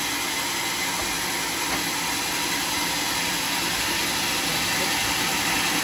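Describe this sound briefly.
Sawmill machinery running steadily, a constant mechanical hum and noise that does not change.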